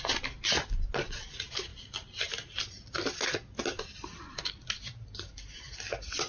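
Small paper slip being folded and creased by hand: a quick string of short, crisp rustles and crackles, faint.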